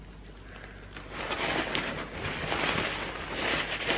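Thin nylon backpack fabric rustling and crinkling as it is handled and turned over, starting about a second in and going on irregularly.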